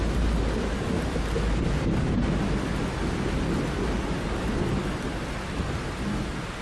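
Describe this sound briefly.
Steady rain on a window.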